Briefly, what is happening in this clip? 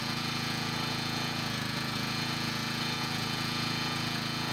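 Small gas engine of a hydraulic log splitter running steadily, its note dipping and recovering a few times as it takes load.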